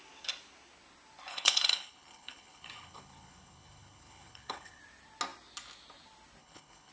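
Red 3D-printed plastic pump parts clicking and clattering as they are handled and a gear is fitted onto its housing: a quick cluster of clicks about one and a half seconds in, then a few single clicks.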